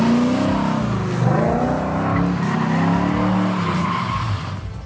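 Chevrolet Camaro drifting: the engine revs rise and fall over and over while the tyres squeal through the slide, fading a little near the end.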